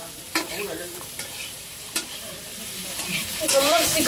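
Metal spatula stirring food frying in a wok (kadhai) on a clay stove: a soft sizzle, with sharp clinks about half a second and two seconds in. The scraping and clatter grow louder near the end.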